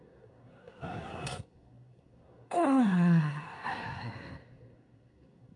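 A woman yawning: a short breath in about half a second in, then a loud yawn with her voice sliding down in pitch, fading into a breath out.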